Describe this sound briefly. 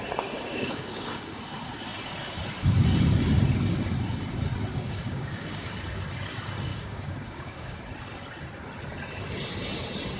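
Cyclone Ockhi's storm wind making a steady rushing noise.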